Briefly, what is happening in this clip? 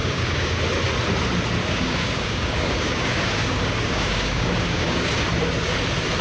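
Water rushing steadily along the bottom of a corrugated metal drain culvert pipe.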